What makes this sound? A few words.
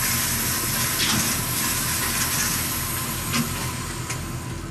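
target carrier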